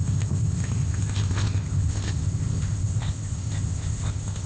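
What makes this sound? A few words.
puppies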